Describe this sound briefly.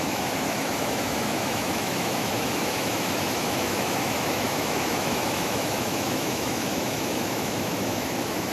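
Fast mountain river rapids rushing under a footbridge: a steady, even rush of white water.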